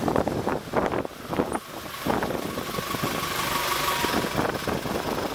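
Road traffic: cars driving past at close range, with engine and tyre noise. From about two seconds in it settles into a steadier vehicle noise as a small truck draws near.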